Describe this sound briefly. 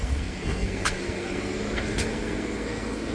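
Outdoor walking ambience: wind rumbling on the microphone, with irregular footsteps on a footbridge deck and a few sharp clicks.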